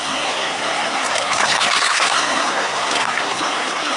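Murky river water flowing steadily at the bank, with a burst of splashing about one and a half seconds in as a stone is dipped and rinsed in it by hand; water drips off the stone afterwards.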